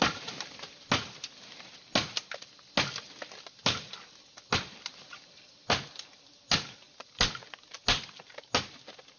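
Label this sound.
machete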